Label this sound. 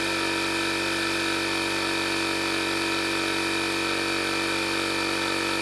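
tire inflator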